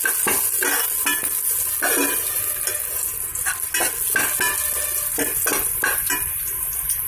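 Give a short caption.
Cashews and raisins frying in ghee, sizzling steadily, while a steel spoon stirs them in a metal saucepan, scraping and clinking against the pan at irregular intervals.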